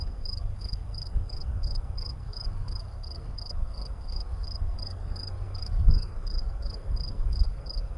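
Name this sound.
cricket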